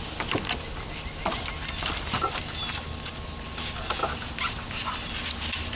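Scattered light clicks and taps as a door pin is worked into the bottom of a wooden yurt door frame, over a steady low rumble.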